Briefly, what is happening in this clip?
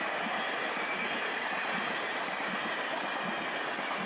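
Electric trains passing on snowy tracks.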